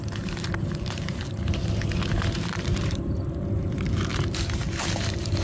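Plastic courier mailer bag crinkling and being torn open by hand as a cardboard box is pulled out, with several sharp crackles spread through it over a steady low rumble.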